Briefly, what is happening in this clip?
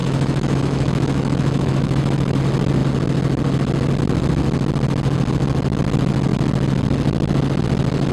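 Helicopter in flight heard from inside the cabin.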